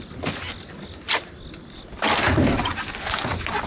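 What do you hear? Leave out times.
Irregular crunches and snaps of cabbage heads being cut and handled, with leaves rustling between them.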